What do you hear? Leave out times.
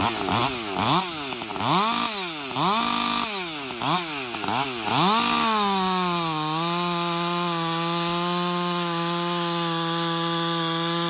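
Ported Husqvarna 562XP two-stroke chainsaw with a modified muffler.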